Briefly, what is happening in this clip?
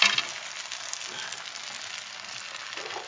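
Food sizzling in a frying pan on a portable butane gas stove while a metal spoon stirs and scrapes through it.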